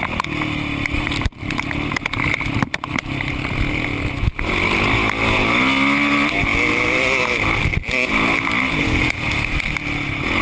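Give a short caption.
Dirt bike engine running and revving, its pitch rising and falling as the throttle is worked, with frequent sharp knocks and rattles from the rough trail.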